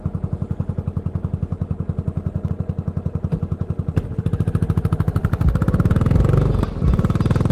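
Yamaha SR400's single-cylinder four-stroke engine through a Goods tapered-cone slip-on muffler, running at low revs with about ten even exhaust beats a second. About three and a half seconds in it is opened up and accelerates, the beats quickening and getting louder, with a short break about six and a half seconds in.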